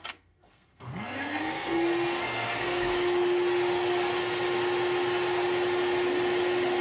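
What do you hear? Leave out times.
A few handling clicks and knocks.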